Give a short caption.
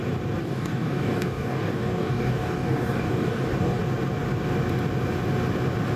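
Boeing 717 cabin noise heard at a window seat right beside its rear-mounted Rolls-Royce BR715 turbofan: a steady low rumble with a constant whine from the engine.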